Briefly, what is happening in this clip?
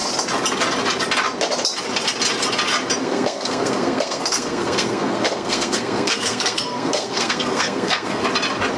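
Lava rocks clattering and clinking against a broiler's metal grates and into a steel bowl as they are scooped out by hand for cleaning. This makes a continuous run of small knocks and scrapes.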